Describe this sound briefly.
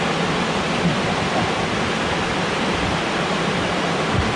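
Steady rushing of a fast-flowing creek.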